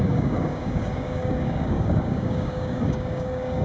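Sennebogen 870 M material handler's diesel engine running with a steady low rumble while its timber grapple works the log pile, with wind on the microphone. A faint steady whine joins about a second in.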